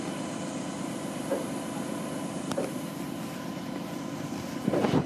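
Flatbed crane truck's diesel engine running steadily at idle, with a few short knocks, the loudest about four and a half seconds in.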